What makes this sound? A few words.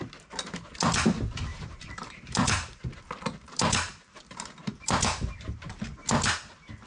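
nail gun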